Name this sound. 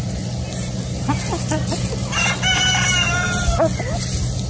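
chicken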